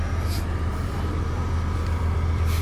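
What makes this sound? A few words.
engine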